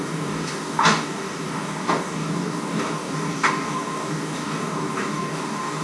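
Four light clicks and knocks at uneven intervals as kitchen things are handled, the first about half a second in being the loudest.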